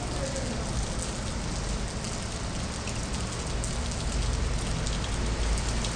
Reading, Reading, Reading, UK - A Conversation Space
Waiting for a meeting, I stood in the porch entrance of the old Bagel Shaq (which is currently a 'Conversation Space' for artists to work collaboratively) and became engrossed in the sounds of rain and water outside. Recorded on a Tascam DR-05 using the built-in mics.